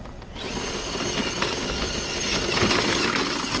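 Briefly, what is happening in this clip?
Scale RC crawler's brushless motor and geared drivetrain whining as the truck climbs over rocks.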